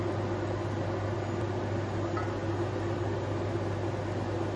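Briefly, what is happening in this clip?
A steady low mechanical hum.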